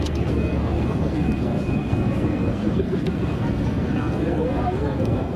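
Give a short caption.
Many people talking at once, with no single voice standing out, over a steady low rumble. A constant thin high whine runs underneath.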